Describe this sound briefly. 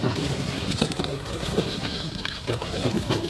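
Mountain bike riding fast on dirt singletrack: wind rushing over the camera microphone and knobby tyres rolling on dirt, with frequent clicks and rattles from the bike over bumps. The rush swells and fades as speed changes.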